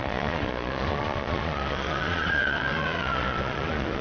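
Indoor shopping-mall ambience: a steady wash of background noise in a large hard-floored hall, with a faint wavering high tone that rises and falls about two seconds in.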